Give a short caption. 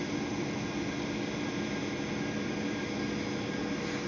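Jet airliner's engines and cabin air heard from a passenger seat on the approach to landing: a steady rushing drone with a low hum and a faint high whine.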